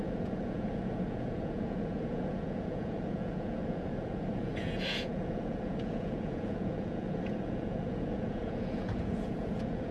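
Steady low rumble inside a parked car's cabin with the engine running and the ventilation fan blowing. A brief breathy hiss about four and a half seconds in.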